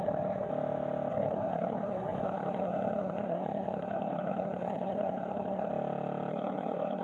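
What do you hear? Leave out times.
Honda Rebel 500's parallel-twin engine running while riding.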